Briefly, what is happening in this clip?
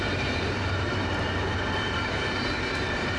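Double-stack intermodal freight cars rolling slowly past, their steel wheels clicking over the rail joints with a thin steady squeal. The sound grows louder as a car passes close.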